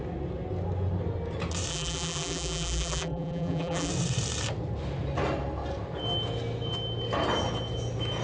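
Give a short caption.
Self-shielded flux-core arc welding with 5/64-inch Lincoln NR-305 wire on a structural column splice.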